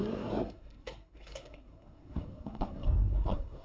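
Carpet and underlay being cut with a utility knife and handled: a scraping rustle at the start, a few light clicks, then a dull low thump about three seconds in.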